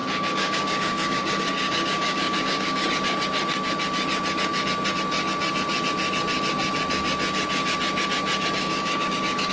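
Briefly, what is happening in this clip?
A steady machine-like hum and hiss with a constant thin high whistle, unchanging throughout.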